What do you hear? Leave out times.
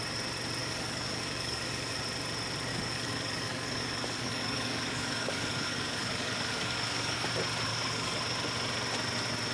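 Mazda3's 2.0-litre Skyactiv four-cylinder engine idling steadily, a low even hum, with a thin steady high-pitched whine over it.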